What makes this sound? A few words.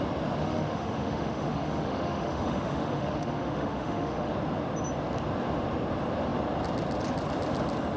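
train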